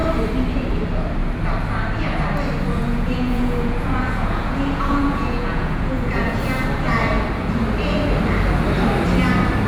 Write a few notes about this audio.
Station hall, Broadcast station message, Sony PCM D50 + Soundman OKM II